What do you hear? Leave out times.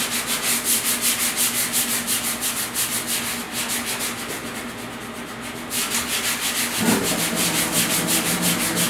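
Hand sanding with a sanding block on body filler over a pickup's steel hood.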